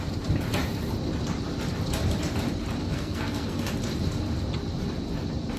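Thunderstorm with strong wind and a heavy downpour of rain and hail: a steady low rush, with many scattered sharp ticks of hailstones hitting surfaces.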